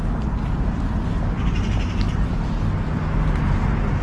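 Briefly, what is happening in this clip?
Outdoor traffic rumble.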